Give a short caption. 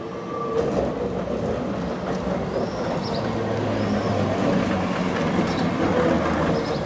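Vintage Gotha tram passing close by on street track.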